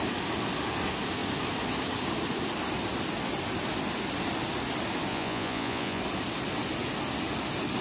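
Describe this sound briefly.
Waterfall pouring onto boulders into its plunge pool: a steady, loud, unbroken rush of falling water.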